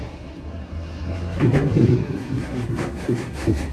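Granite sand being sieved through a wooden-framed screen, rubbed and shaken back and forth on a concrete floor to break up lumps. It is a quick, rhythmic scraping and rubbing that builds from about one and a half seconds in.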